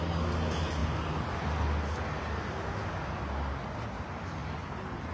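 A car engine running with a low rumble that fades away about three seconds in, leaving outdoor background noise.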